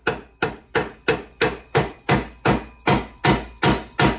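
Rubber mallet tapping a VW Beetle IRS rear stub axle home through its newly packed wheel bearing, driving it to seat against the back of the housing. An even run of blows, about three a second, growing heavier about halfway through.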